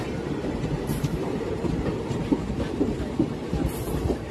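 Indian passenger train coaches running past at close range: a steady rumble of wheels on the track with irregular clatter and knocks over the rail joints, and a brief high hiss about three and a half seconds in.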